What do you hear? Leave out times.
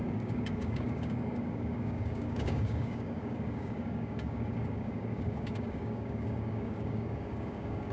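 The Caterpillar C13 ACERT diesel of a 2007 MCI D4500CL coach, heard from inside the cabin as the bus pulls hard under acceleration.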